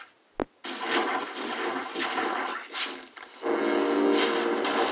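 A single sharp click, then a dense rushing, water-like noise like a flush, with a louder swell about three seconds in. A steady low tone joins the rush about three and a half seconds in.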